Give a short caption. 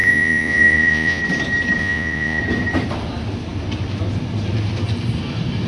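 Passenger train coaches rolling out past the platform.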